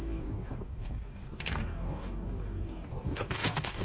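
Low, steady rumble of a small fishing boat at sea with wind on the microphone. There is a sharp knock about one and a half seconds in and a quick run of knocks and rattles near the end.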